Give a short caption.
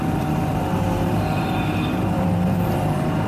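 Hydraulic excavator's diesel engine and hydraulic pump running steadily, heard from inside the cab as the boom lifts a full bucket of snow.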